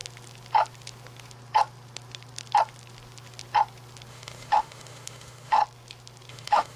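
A clock ticking steadily, one tick a second, over a steady low hum.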